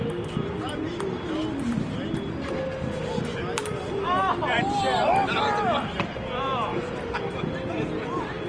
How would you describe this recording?
A ping pong match at Bryant Park.